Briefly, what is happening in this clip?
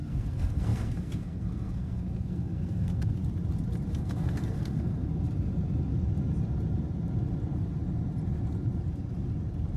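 Cabin noise of a Boeing 777 landing.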